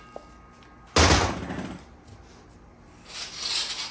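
Steel parts of a Dodge 48RE transmission's planetary gear train clunking together once, loudly, about a second in, as the assembly is lifted and turned by hand, followed near the end by a short metallic scraping rustle.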